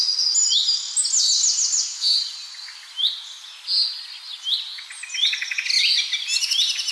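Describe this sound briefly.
Small birds singing: quick high chirps and short rapid trills, phrase after phrase without a break.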